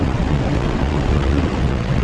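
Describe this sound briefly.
Heavy surf breaking and washing over a rock ledge, a continuous loud rush of water, with wind rumbling on the microphone.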